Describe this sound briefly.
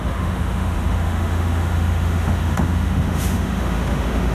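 Street traffic: a steady low hum of road vehicles.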